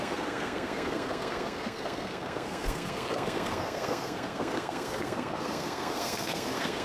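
Steady rush of sea water washing against shore rocks.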